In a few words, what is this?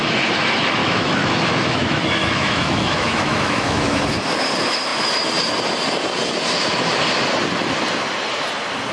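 jet airliner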